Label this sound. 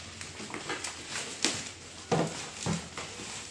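plastic wrapping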